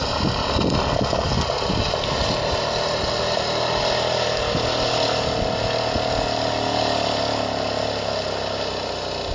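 Engine of a homemade quad bike running steadily at a distance, a faint even drone that fades slightly near the end as the quad drives away.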